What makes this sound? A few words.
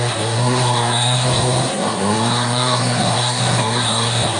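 chainsaw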